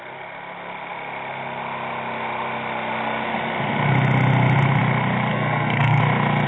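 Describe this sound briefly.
Corded reciprocating saw running steadily as its blade cuts through a tire at the rim.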